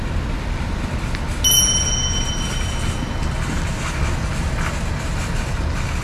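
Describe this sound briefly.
Steady low rumble of road traffic.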